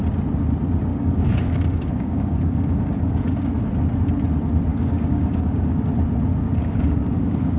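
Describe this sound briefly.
Steady low road and engine noise heard inside a moving car's cabin.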